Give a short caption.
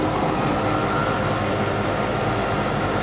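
A bandsaw is switched on with a click and runs up to a steady drone.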